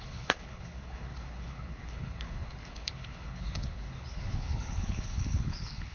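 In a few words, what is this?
rooster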